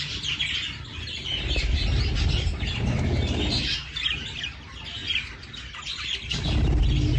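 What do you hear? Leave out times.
A flock of budgerigars chattering and warbling, a dense run of fast, high chirps.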